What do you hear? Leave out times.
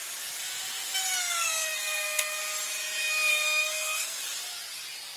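Handheld DongCheng plunge router whining at full speed while cutting a series of parallel grooves across a wooden board; its pitch sags each time the bit bites into the wood and recovers between passes.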